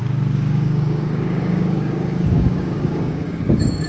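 A motor vehicle engine running steadily at a low pitch, fading after about two and a half seconds. A few knocks follow, then a high metallic ringing struck a few times near the end.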